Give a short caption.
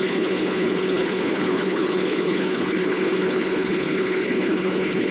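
Amewi 8x8 RC model of an Oshkosh M983 HEMTT truck running steadily with an engine-like drone, holding an even pitch, as it crawls.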